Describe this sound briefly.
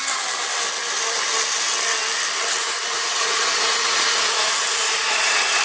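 Greenworks Pro 60V 18-inch brushless cordless chainsaw cutting through a 6x6 pressure-treated wooden post, its electric motor and chain running at a steady pitch under load.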